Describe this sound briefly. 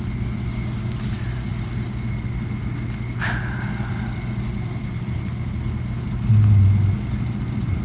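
Steady low engine hum, like a vehicle idling.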